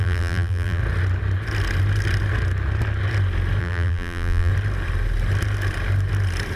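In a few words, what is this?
kart engine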